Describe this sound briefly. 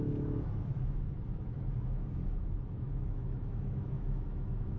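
Inside the cabin of a 2019 Lexus LS 500 on the move: its 3.5-litre twin-turbo V6 and the tyres make a steady low rumble.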